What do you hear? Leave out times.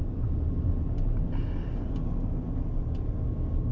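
Steady low rumble of a Chevrolet pickup truck driving slowly, heard from inside the cab: engine and road noise.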